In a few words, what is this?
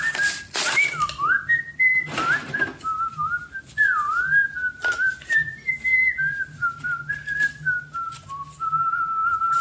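whistling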